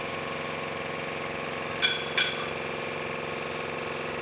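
A steady mechanical hum from a running machine, with two sharp metal clinks about two seconds in as steel gearbox parts are handled and knocked together.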